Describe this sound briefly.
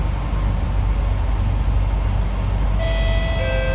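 Inside an SMRT C151A train carriage.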